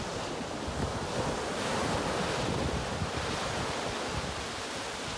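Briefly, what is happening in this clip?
Ocean surf on a beach.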